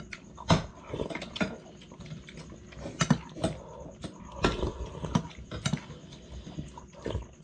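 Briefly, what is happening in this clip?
Noisy eating of a crab and soup meal: spoons, fingers and crab shells clicking and scraping on plates, with slurping and chewing sounds.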